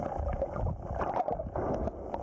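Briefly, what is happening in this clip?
Steady, muffled underwater rushing and gurgling of water, picked up by a camera submerged in the sea.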